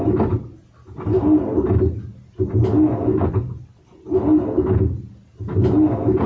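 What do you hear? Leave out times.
Samsung washing machine working its wash load back and forth.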